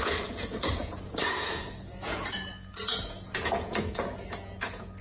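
Kitchen equipment being handled: a run of sharp clicks, knocks and clinks, thickest in the first second and a half and then sparser.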